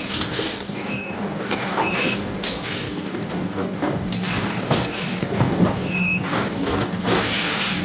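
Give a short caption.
Production-line machinery on a factory floor.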